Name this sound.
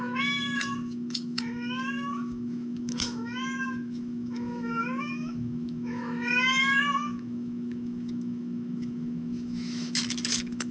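animal, LEGO bricks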